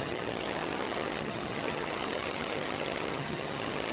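Fast-running mountain trout stream rushing over rocks through a whitewater riffle: a steady, even rushing noise.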